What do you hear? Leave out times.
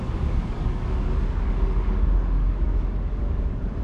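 Street traffic.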